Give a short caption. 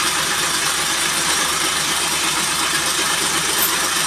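Boom truck engine idling steadily.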